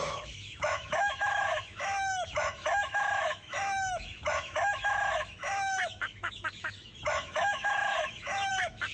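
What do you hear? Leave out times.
Chickens calling.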